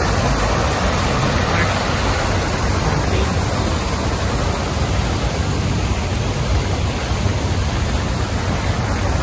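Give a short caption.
Park fountain jets and a small rock waterfall splashing into a pond: a steady rushing hiss of falling water.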